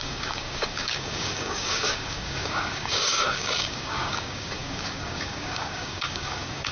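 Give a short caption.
A person biting and chewing grilled snake meat close to the microphone: many sharp wet clicks and smacks.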